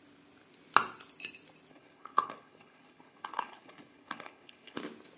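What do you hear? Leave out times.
A person bites into a piece of sawn white chalk coated in clay paste.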